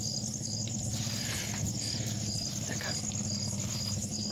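Crickets and other night insects calling: a continuous high trill with a separate short chirp repeating about twice a second, over a steady low hum.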